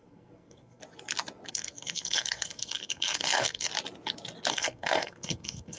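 Quick, irregular crackling and clicking of a baseball card pack being opened and its cards handled: the foil wrapper crinkling and tearing, then the cards shuffled. It starts about a second in.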